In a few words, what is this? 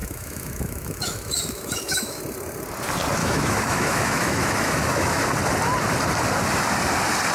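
wind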